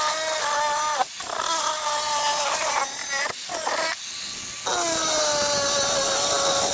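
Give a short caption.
Ryobi angle grinder with a cutting disc running at a high whine as it cuts into the boat's metal hydrofoil plate. The whine breaks and dips in pitch several times as the disc bites in or is lifted off.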